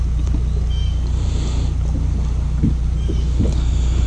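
Steady low hum of a bass boat's motor, with two faint, short, high chirps over it.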